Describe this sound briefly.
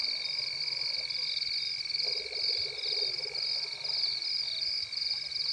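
Night insect chorus.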